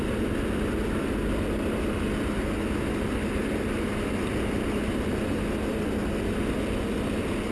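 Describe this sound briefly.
Yamaha XTZ125's single-cylinder four-stroke engine running steadily during a ride, with no clear revving or gear changes.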